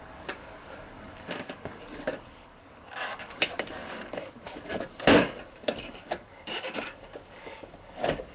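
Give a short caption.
Plastic clips and press studs being levered out of a Suzuki Jimny's plastic wheel-arch flare with a trim tool: scattered clicks and scraping of plastic on plastic.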